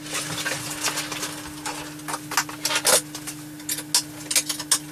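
Irregular clicks and sharp knocks of hand work at a wooden workbench, with a steady low hum underneath; the loudest knocks come about three and four seconds in.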